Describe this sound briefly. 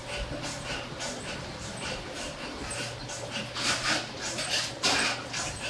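Soft rustling and scraping of sesame-coated dough balls being picked up and set down by hand on a cloth-lined tray.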